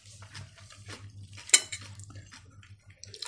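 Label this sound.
cutlery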